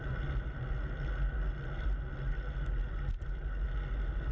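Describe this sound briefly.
Steady rushing and rumbling of wind over a handlebar-mounted camera's microphone as the road bike rides along at speed, heaviest in the low end.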